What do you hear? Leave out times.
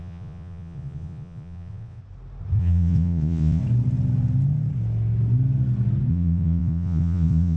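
Pickup truck engine revving hard as it drives through deep soft sand, its pitch rising and falling with the throttle.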